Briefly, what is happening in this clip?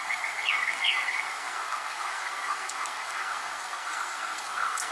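Wild birds calling: a steady chatter of small birds.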